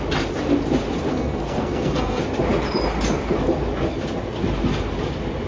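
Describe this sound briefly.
Moving Indian Railways passenger coach heard from inside: a steady rumble of wheels on track with scattered clicks and rattles.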